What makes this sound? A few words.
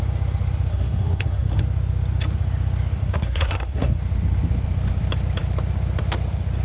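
car engine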